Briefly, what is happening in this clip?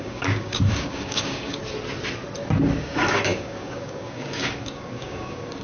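Wooden rolling pin rolling and clacking on a wooden board as paratha dough is rolled out, with glass bangles clinking on the wrist.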